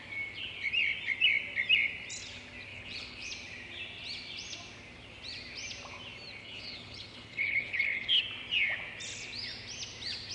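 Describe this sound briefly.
Songbirds chirping and twittering in a busy chorus of quick, high calls.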